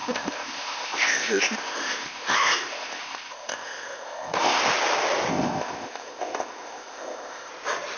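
Home-made black-powder rocket burning in flight: an uneven rushing hiss, with a sharp crack about four seconds in followed by a fading rush.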